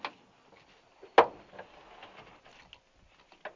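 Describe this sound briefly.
Steady engine and road noise inside the cab of an old van driving in rain.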